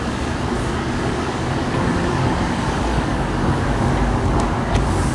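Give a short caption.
Car interior noise while driving slowly: a steady low rumble of engine and tyres heard from inside the cabin.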